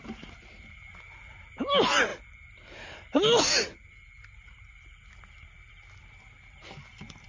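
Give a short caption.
Night insect chorus in flooded rice-field country: several steady high trills with a fast pulse.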